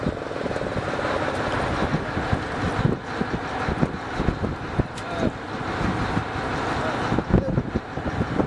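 Fishing boat's engine running steadily, with many irregular knocks and thumps as the crew work a fish-filled net and ropes on the wooden deck.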